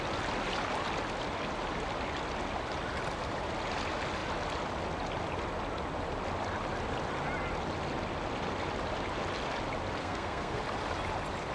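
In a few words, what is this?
wind and waves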